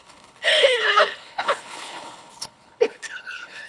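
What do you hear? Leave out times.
A woman's stifled, muffled laughter through a mouthful of marshmallows: several short breathy outbursts.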